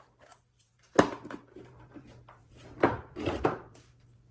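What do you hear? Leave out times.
Small objects handled on a tabletop.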